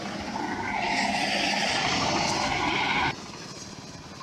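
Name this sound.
combine harvester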